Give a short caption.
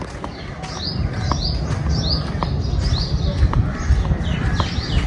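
Birds chirping.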